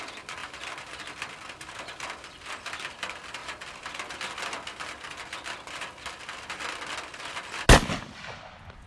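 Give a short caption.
Steady rain falling and dripping, a dense crackle of small drops.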